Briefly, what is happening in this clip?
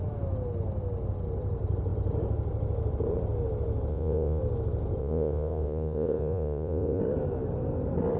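Honda NC750X's parallel-twin engine running at low road speed, its pitch dipping and rising again and again, over a low rumble of wind on the microphone.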